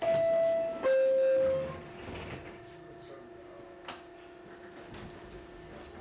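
R62A subway car's two-tone door chime, a higher note then a lower one, each just under a second long, signalling that the doors are about to close. A steady hum runs underneath, and a few sharp clicks follow as the sliding doors close.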